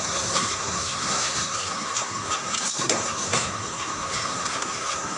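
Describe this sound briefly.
Double-die dona (paper bowl) making machine running, a steady mechanical clatter and motor hum with a few sharp knocks as its dies press silver-foil paper into bowls.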